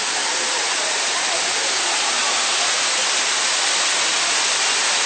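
Steady rushing of falling water: a waterfall's even hiss.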